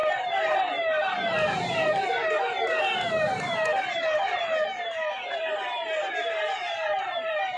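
Emergency vehicle siren sounding in a fast repeating pattern, each note falling in pitch, about two and a half a second, over a crowd's voices.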